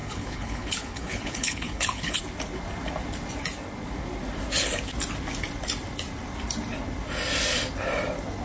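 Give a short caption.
Close-miked eating sounds from a person eating spicy braised fish with chopsticks: wet sucking, lip smacks and many small clicks.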